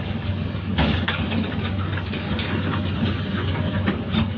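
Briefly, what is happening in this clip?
Heavy diesel tipper truck engine running steadily.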